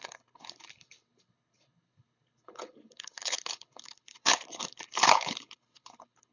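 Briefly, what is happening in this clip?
Crinkly plastic wrapping of trading-card packaging being torn and crumpled in repeated bursts with short pauses between them.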